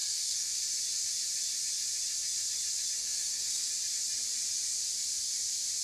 Cicada sounds, traffic sounds
Zoom H2n MS+XY
Nantou County, Taiwan